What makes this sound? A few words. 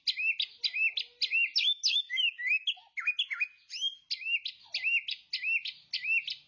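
bulbul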